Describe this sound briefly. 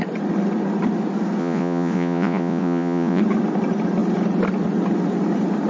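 Cruiser motorcycle engine running at a steady pace while riding, under a constant rush of wind and road noise.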